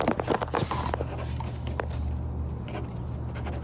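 Knocks and taps of a chair, table and paper being handled as someone settles at a table to write: a quick run of them in the first second, one sharp click about two seconds in, then only a low steady hum.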